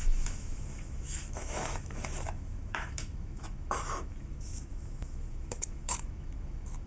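A screw-top pigment jar being opened and handled on a table: a run of short scrapes and rustles as the lid is twisted off, then a few sharp clicks and knocks as the lid and jar are set down.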